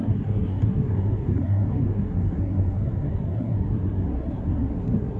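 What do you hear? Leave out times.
A car's engine and road noise, heard from inside the cabin as it creeps slowly along in traffic: a steady low hum with no sudden sounds.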